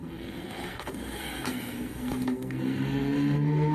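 Trading cards being handled, with a couple of faint clicks in the first half. Then a man's voice holds a low, drawn-out hesitation sound for the last second and a half, getting louder toward the end.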